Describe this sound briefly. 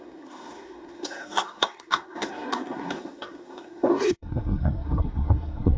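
A string of clicks and knocks from a handheld phone being handled, over a faint steady hum.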